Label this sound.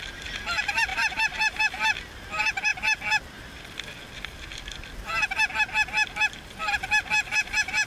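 goose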